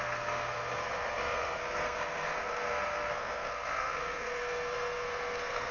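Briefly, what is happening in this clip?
Computerized single-needle quilting machine running.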